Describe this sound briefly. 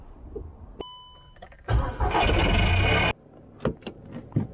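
A motor vehicle's engine, heard in short stretches that start and cut off abruptly, after scattered clicks and a short beep.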